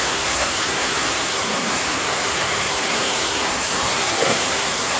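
Steady rain hiss, an even wash of noise without pauses.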